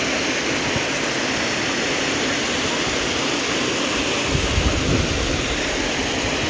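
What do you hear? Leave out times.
Steady rushing noise.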